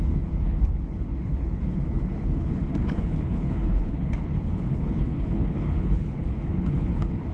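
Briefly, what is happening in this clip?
Cabin noise of an Airbus A320 taxiing: a steady low rumble from the engines at taxi power, with a faint steady hum and a few light clicks.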